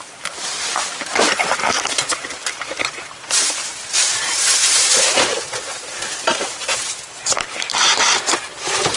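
Rustling of bags and gear being handled, with scattered small clicks and knocks, a longer stretch of rustling about halfway through and two sharp clicks near the end.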